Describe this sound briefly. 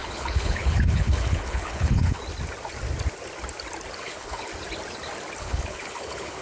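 Shallow mountain stream trickling steadily over a pebbly bed.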